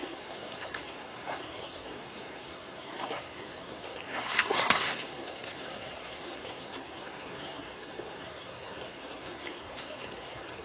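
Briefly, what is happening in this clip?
A dog wading in a shallow stream, water splashing around its legs in irregular bursts over a faint steady trickle of running water.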